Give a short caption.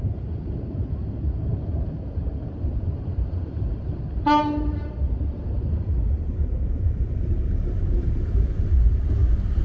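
Pirate-ship-style excursion boat passing close by, with a steady low rumble of engine and water.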